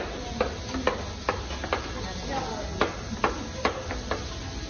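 Chopped bacon sizzling as it fries in a stainless steel saucepan, stirred with a metal spoon that clinks and scrapes against the pan about twice a second.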